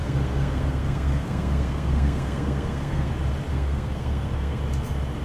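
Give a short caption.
Steady low rumble of outdoor background noise with a hiss above it.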